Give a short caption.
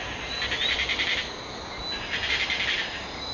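Caribbean night chorus of insects and frogs.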